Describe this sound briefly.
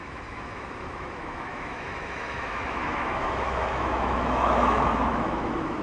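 A road vehicle driving past.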